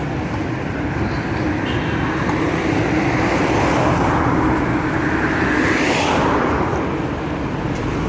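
Street traffic noise, a car passing close by and swelling to its loudest about five and a half seconds in before fading.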